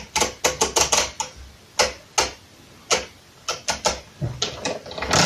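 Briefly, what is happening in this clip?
Brunsviga pinwheel mechanical calculator being worked by hand: short clusters of sharp ratcheting clicks as its setting levers are moved into place.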